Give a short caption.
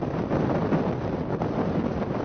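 Strong, gusty wind buffeting the microphone: a steady rushing noise that swells and dips from moment to moment.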